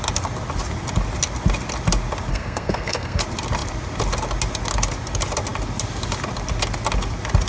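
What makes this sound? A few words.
ratchet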